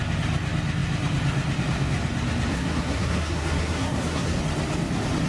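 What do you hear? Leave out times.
WDM3A diesel locomotive hauling an express passenger train past at speed.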